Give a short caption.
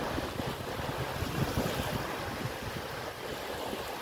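Shallow sea surf washing in steadily, with gusty wind buffeting the microphone.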